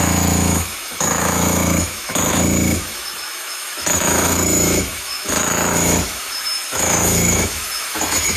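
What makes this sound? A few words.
demolition hammer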